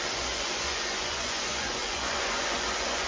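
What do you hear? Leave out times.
Handheld hair dryer running steadily, blowing onto wet, curly hair held taut on a round brush during a straightening blow-dry.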